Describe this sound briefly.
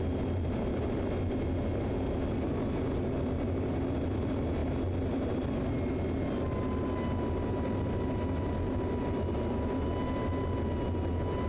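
Propeller aircraft's engine and propeller heard from inside the cockpit in flight: a loud, steady drone.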